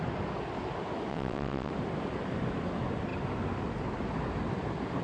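Shallow river water flowing steadily over a rocky bed, an even rushing noise with no breaks.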